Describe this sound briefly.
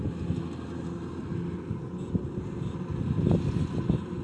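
Kubota DC105X rice combine harvester's diesel engine running steadily at work, a low rumble.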